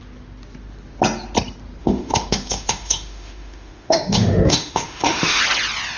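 A squeezed plastic bottle of glitter glue crackling and popping in a quick run of sharp clicks, then sputtering out air and glue in a wet, squelchy burst, followed by a fading hiss.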